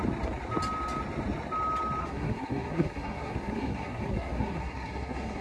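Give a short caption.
Excavator's Cummins 6BT diesel engine running as the machine tracks under its own power.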